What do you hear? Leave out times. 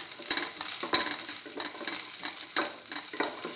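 Sliced onion and garlic sizzling in hot oil in a metal pan, with a spoon scraping and clicking against the pan as it is stirred.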